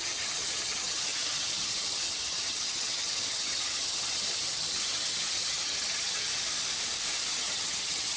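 Tandoori-marinated chicken legs sizzling in oil in a thick kadai as they are turned over with tongs, a steady frying hiss that swells twice, about one and a half and four and a half seconds in.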